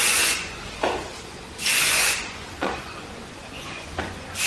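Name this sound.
hairspray can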